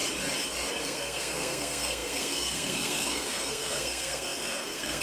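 Plastered walls being rubbed down by hand with pieces of aerated concrete block: a continuous gritty scraping and rasping.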